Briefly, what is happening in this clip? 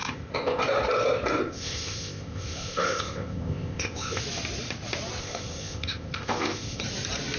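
A spoon scraping and stirring paneer biryani out of a metal cooking pot onto plates, over a steady hiss of kitchen noise.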